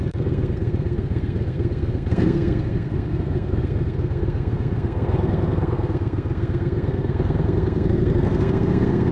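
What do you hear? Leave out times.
2005 Harley-Davidson Road King's Twin Cam 88 V-twin engine pulling away and accelerating through the gears.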